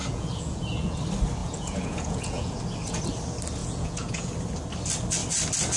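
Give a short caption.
A cockatoo up against the aviary wire close to the microphone: scattered clicks and scratches.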